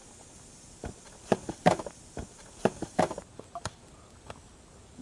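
A handful of sharp taps, two of them in quick pairs about a third of a second apart, over a steady background hiss.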